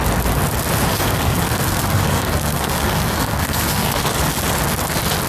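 Burning mass of glued safety matches crackling steadily, with many small sharp snaps over a continuous hiss of flame.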